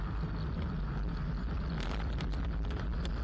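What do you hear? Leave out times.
Mitsubishi Lancer EX turbo rally car driven hard on gravel: the engine runs at high revs, its note stepping up and down in pitch, over a heavy, loud rumble of the car on the loose surface.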